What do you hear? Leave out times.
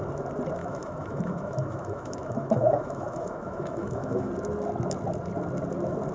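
Underwater ambience picked up by a dive camera on a coral reef.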